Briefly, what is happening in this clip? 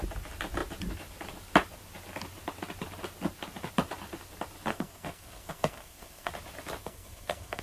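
A cat's paws and claws shifting and scratching in a cardboard box: irregular light taps and scrapes.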